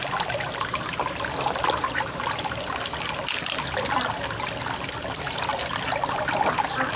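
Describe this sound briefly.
Water trickling steadily at a pond's edge, with hands handling opened freshwater mussel shells and beads on wet rock.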